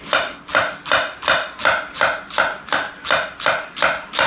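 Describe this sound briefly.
Chef's knife chopping a shallot into a fine dice on a wooden cutting board.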